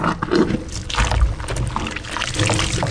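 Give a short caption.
Water pouring and splashing out of a small glass mason jar into a stainless-steel sink as the jar is rinsed, in irregular gushes with small knocks.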